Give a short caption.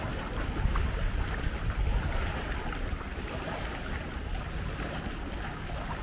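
Wind rumbling on the microphone over a steady wash of sea water.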